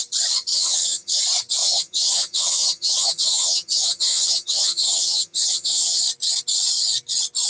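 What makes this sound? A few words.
spray can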